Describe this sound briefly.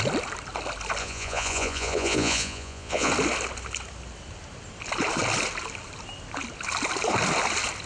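A hooked trout thrashing and splashing at the surface, close in, on a fly line.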